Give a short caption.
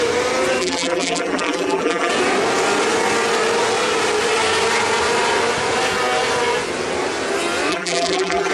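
A pack of winged mini sprint cars racing on a dirt oval, many engines running at high revs together, their pitch rising and falling over and over as the cars go round.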